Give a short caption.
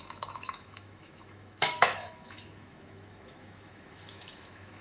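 Cornelian-cherry juice ladled from a steel pot through a mesh strainer into a glass measuring jug: liquid pouring and dripping in several short spells.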